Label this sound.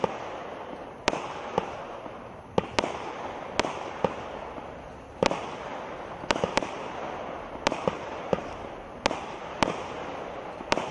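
firework cake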